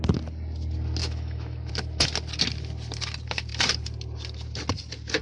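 Handling noise: scattered clicks, taps and rustles as hands and the phone camera move around the car's door sill trim and wiring, over a steady low hum.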